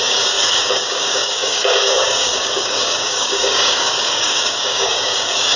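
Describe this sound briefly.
Ribs frying in a pan on a gas stove, sizzling steadily, with a few sharp clinks of a cooking utensil against the pan.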